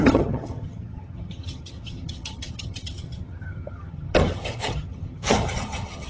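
Small dog jumping up and down inside a wire crate, the crate rattling in quick clicks and knocks, with two louder rattling bursts in the second half.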